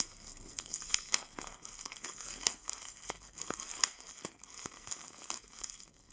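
Thin plastic bag crinkling as hands handle and open it, in many irregular sharp crackles.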